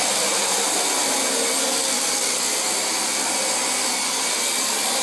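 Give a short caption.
Vacuum cleaner running steadily at a constant level, an even motor-and-airflow hiss with a faint steady whine.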